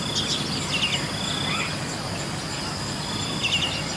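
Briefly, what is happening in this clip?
Outdoor insect chorus: one high, steady insect drone.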